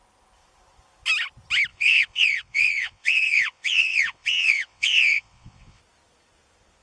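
A hand-held mouth call blown for fox, giving a series of nine sharp squealing calls in quick succession, each dropping in pitch at its end. It is used to lure a fox into view.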